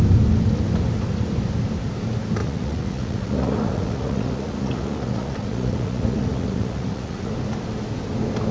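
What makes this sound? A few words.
thunder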